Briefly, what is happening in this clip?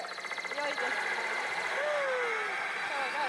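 Pachinko parlour din.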